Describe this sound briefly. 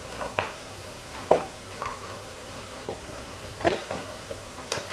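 Two dogs gnawing large bones on a hard floor: irregular clicks and knocks of teeth on bone and of the bones bumping and scraping on the floor.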